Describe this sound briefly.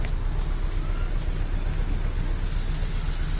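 Ford Zetec S's engine running steadily after it has spun a bearing shell.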